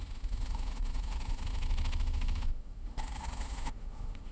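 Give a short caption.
Graphite pencil scratching and shading on drawing paper in close strokes, over a low rumble.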